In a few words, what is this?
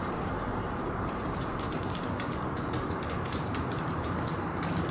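keyboard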